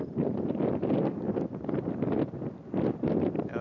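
Gusty wind buffeting the microphone, a rough rushing noise that swells and drops every second or so.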